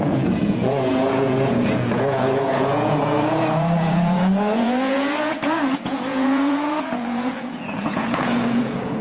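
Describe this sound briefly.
Rally car engine at full throttle, its revs climbing and dropping again and again through gear changes and braking as it approaches and passes.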